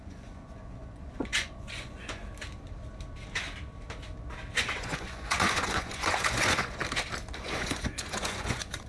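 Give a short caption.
Plastic blister packs of fishing lures clicking and crinkling as they are handled and sorted.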